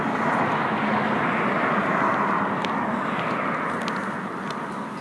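A vehicle passing on a nearby road, a steady rush of tyre and road noise that swells and then slowly fades away.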